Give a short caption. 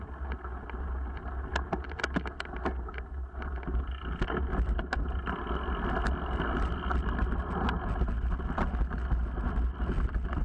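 Onboard ride noise from a mountain bike on a rough dirt trail: a heavy steady rumble and buffeting on the action camera's microphone, with scattered knocks and clicks from bumps and the bike's rattle.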